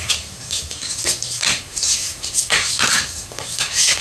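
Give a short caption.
Oracle cards being handled by hand: faint rustles and a scattering of soft clicks and taps as the cards are picked up and turned over.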